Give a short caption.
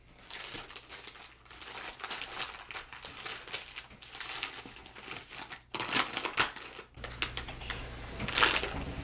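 Intermittent crinkling and rustling of plastic and paper as a baby wipe is handled.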